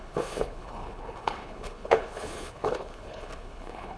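Movement noise in a small room: about half a dozen light, irregular knocks and a couple of brief rustles, as from footsteps and handling of a handheld camera.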